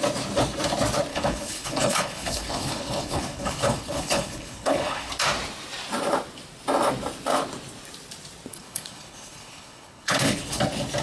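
Screwdriver working on screws at the back of a small-form-factor PC's steel case: irregular metal clicks, taps and scrapes. They pause for about two seconds near the end, then start again with a sharp knock.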